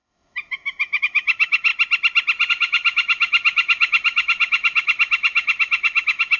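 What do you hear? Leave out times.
Northern flicker calls.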